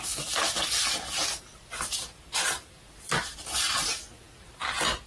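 Paper prop-money bills being handled and sorted by hand: a string of faint, short, crisp rustles and flicks of paper, about one every half second to a second.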